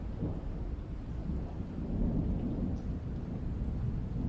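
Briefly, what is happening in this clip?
Rainstorm.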